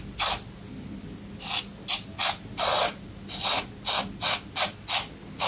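Thermal paste being scraped off the metal back of an electric scooter controller with a flat card: about a dozen short, faint scraping strokes, roughly two a second.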